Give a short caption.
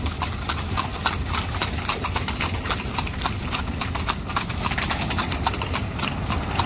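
Horse's shod hooves clip-clopping on an asphalt road in a steady, even rhythm while it pulls a carriage.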